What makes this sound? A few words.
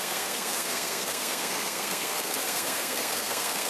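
rain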